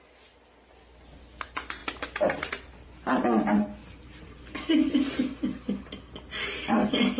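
A woman laughing softly in short rhythmic bursts, several times, with a quick run of sharp clicks about two seconds in.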